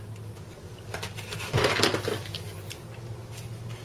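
Box cutter slicing through the packing tape and cardboard along the side of a shipping box: a short run of scratchy scrapes and clicks starting about a second in, loudest around the middle.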